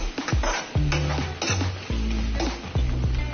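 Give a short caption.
Perforated metal spoon stirring and scraping a tomato and cashew masala around a metal kadai, with many quick clicks and scrapes of metal on metal. Under it runs a steady sizzle of the masala frying in oil over medium flame.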